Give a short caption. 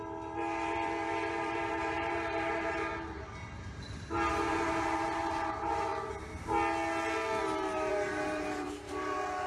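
Amtrak GE P42DC diesel locomotive sounding its multi-chime air horn for grade crossings: long blasts with one short among them, the grade-crossing signal of long, long, short, long. The last long blast drops in pitch as the locomotive passes, and two more long blasts follow at the lower pitch.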